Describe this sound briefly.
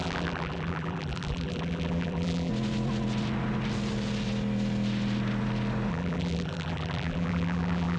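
Yamaha YZF-R1 sportbike engine running under way, its note stepping up and down several times with throttle and gear changes. Heavy wind rushes over the microphone while riding.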